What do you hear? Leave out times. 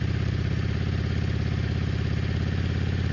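Yamaha V-Star 650's air-cooled V-twin turned over by the electric starter with a whine, on a weak battery helped by a jump pack.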